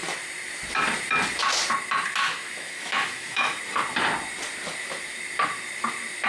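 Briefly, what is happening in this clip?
Wooden spoon knocking and scraping against a metal saucepan while butter is stirred as it melts, over a steady faint hiss.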